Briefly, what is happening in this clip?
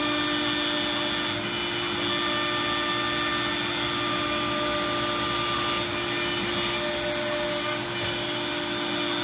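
CNC router spindle cutting 1/2-inch MDF while dust collection draws air through the brush dust shoe: a steady whine over a rushing hiss.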